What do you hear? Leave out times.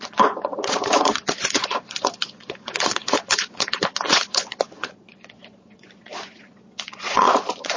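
A metal spoon stirring a thick mix of sour cream, melted butter and shredded cheddar cheese in a mixing bowl: irregular scrapes and clicks of the spoon against the bowl.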